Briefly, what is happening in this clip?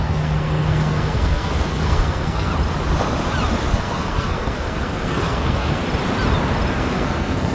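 Small waves washing onto a rocky shore: a steady surf hiss with a few faint high chirps over it.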